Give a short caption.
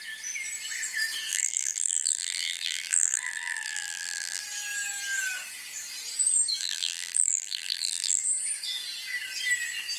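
Countryside birdsong ambiance: many small birds chirping and trilling in quick, overlapping high calls.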